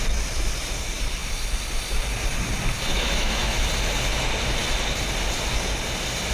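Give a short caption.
Wind buffeting a helmet-mounted camera's microphone over the steady hiss and splash of water spraying off a wakeboard being towed across a lake.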